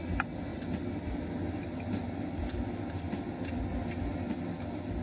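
Steady low background hum, with a faint short tick about half a second in.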